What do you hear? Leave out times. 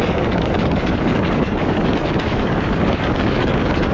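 Steady wind rushing over the microphone at a moving train's window, with the train's low running rumble underneath.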